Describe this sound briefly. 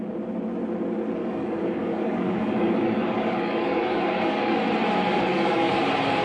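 A sustained droning wall of noise with several steady pitched tones underneath.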